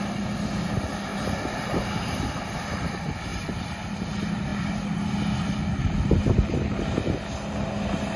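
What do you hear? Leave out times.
A vehicle engine running steadily under heavy wind rumble on the microphone, with scattered low thumps.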